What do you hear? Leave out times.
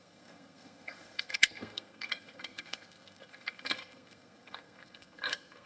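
Finned cast-aluminium automatic transmission oil pan being handled and set onto the transmission: scattered light metal clinks and scrapes.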